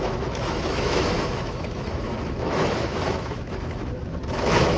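Hurricane wind gusting through trees and garden vines with driving rain, rising and falling in swells, the strongest gust near the end.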